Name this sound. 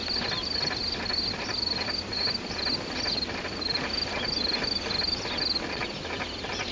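cricket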